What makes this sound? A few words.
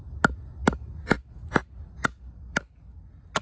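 knife batoning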